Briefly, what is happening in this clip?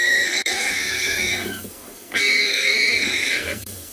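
A warthog squealing in distress while lionesses feed on it alive.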